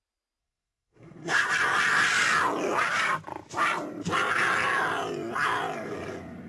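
Mountain lion (cougar) giving two long, harsh, raspy calls, the first starting about a second in and the second about three and a half seconds in, trailing off near the end.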